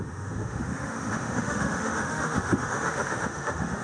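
Jeep Wrangler engine working hard as it climbs a steep sandy hill, tyres churning through loose sand with a steady, gritty noise.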